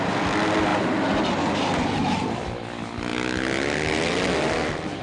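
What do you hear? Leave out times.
Flat-track racing motorcycles passing at speed, their engines at high revs.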